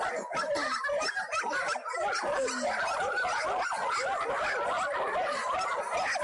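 Many shelter dogs barking and yelping at once in a dense, continuous chorus, the sound of dogs excitedly greeting a visitor.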